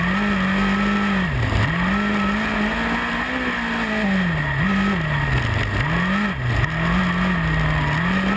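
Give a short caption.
Midget race car engine heard onboard during hot laps.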